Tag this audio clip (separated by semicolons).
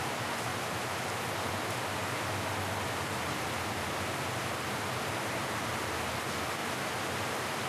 field-recording; nature; rain; summer; weather